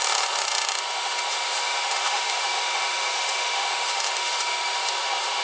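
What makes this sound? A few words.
steel tubing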